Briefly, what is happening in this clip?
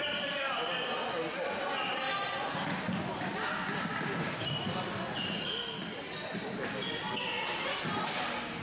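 Floorball game sounds in an indoor hall: many short, high squeaks of shoes on the court floor, sharp clicks of sticks and ball, and players calling out, echoing in the large hall.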